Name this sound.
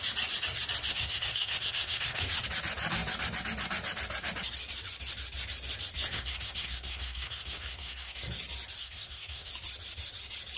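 hand sanding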